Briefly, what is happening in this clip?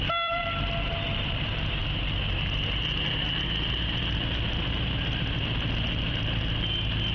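Diesel freight train approaching and rolling past, its low rumble steady under a continuous high-pitched level-crossing warning tone.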